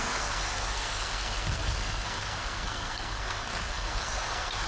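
Boiled pork trotters sizzling in a hot pan of sautéed tomato, onion and garlic as they are stirred with a wooden spoon: a steady hiss with a few light knocks.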